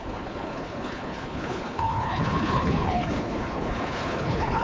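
Flood-swollen river rapids rushing in a loud, steady roar, with wind buffeting the microphone; the roar grows louder about two seconds in. Two short high tones cut through it, once in the middle and again near the end.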